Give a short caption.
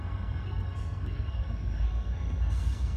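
Autorack freight cars rolling past at close range.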